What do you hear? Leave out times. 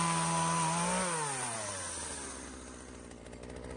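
Partner 351 two-stroke chainsaw cutting a log at full throttle, its pitch wavering under load.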